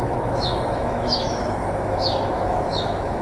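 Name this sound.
bird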